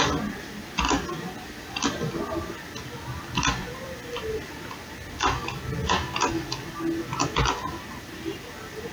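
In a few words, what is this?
computer mouse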